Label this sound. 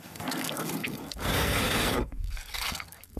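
noodle slurping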